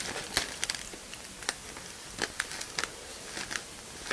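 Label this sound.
cellophane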